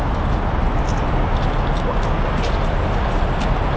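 Steady outdoor rumble, strongest low down and rising and falling a little, with faint scattered ticks over it.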